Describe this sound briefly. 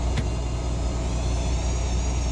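A boat's engine running steadily with a low, even hum.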